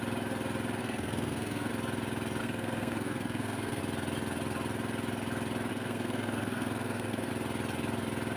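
A small engine running steadily at a constant speed, an even drone.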